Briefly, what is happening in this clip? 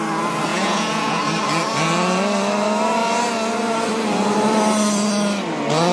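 Several fifth-scale petrol RC cars' small two-stroke engines racing together, their pitch repeatedly rising and falling as the cars accelerate and slow for the corners.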